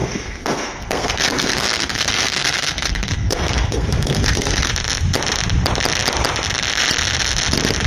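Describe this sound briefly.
Fireworks going off on the ground.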